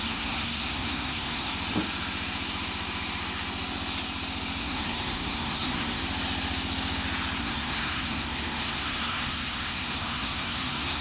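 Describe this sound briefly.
Sawmill band saw running steadily while it rips a small teak log lengthwise. The sound stays even throughout, with a couple of faint knocks.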